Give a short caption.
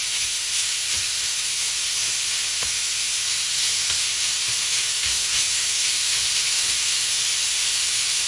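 Pork belly sizzling as it fries in oil in a wok, its fat rendering out.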